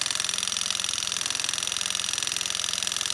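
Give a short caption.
Corded electric jackhammer running continuously, driving a 50-inch steel pin through a Diamond Pier concrete footing into frozen ground.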